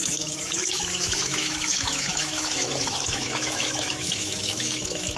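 Dirty water pouring out of a Hoover Power Scrub carpet cleaner's recovery tank into a sink, splashing and gurgling steadily, with one sharp click about five seconds in.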